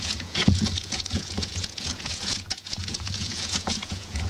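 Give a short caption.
Stiff broom bristles rustling and crackling under gloved hands as copper wire is threaded through them and pulled tight, with many small irregular clicks and a few louder knocks.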